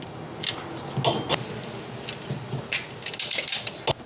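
Self-adjusting hand wire stripper snapping shut as it cuts and strips thin wires: a string of sharp clicks, several in quick succession about three and a half seconds in.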